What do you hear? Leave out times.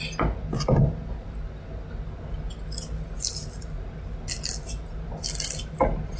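Paring knife peeling a chayote by hand: irregular short scrapes of the blade through the skin, with scattered light clicks and knocks.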